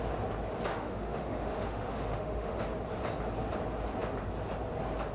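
Toronto subway train running through a tunnel, heard from inside the car: a steady rumble with irregular wheel clicks over the rail joints, about one every half second to a second.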